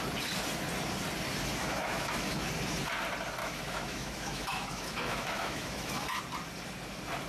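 Dining-table background: a steady low hum with about ten short clicks and clatters scattered through it.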